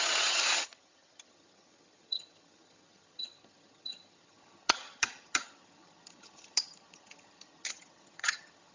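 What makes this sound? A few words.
coffee machine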